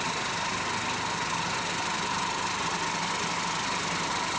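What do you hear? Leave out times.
Machinery of a puffed corn cereal production line running.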